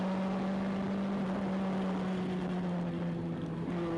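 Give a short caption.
Toyota Corolla GT-S AE86 engine pulling away hard after a few knocks, revving up through the gears, its pitch climbing and dropping back at each shift.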